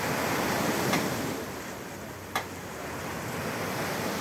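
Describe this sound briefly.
Small waves breaking and washing up a pebble beach in slow swelling surges.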